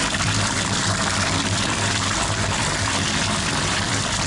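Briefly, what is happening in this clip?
Bathtub filling from a running tap, water pouring steadily into the tub, with a steady low hum underneath.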